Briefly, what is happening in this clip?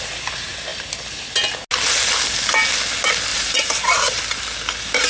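Water poured into a hot wok of masala-fried crab hisses and sizzles steadily.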